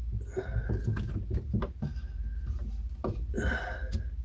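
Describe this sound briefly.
Irregular knocks, scrapes and rustles of a heavy battery cable being pulled through and pushed behind a boat engine by hand, the cable and hands bumping against the engine and its mounts.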